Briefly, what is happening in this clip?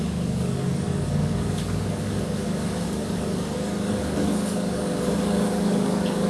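Petrol lawn mower engine running steadily just outside the window.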